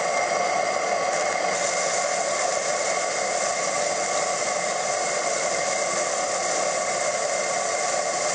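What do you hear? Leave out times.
Four-cylinder oscillating live steam engine running steadily on steam, giving a continuous whirring hiss of exhaust steam over the motion of its running gear.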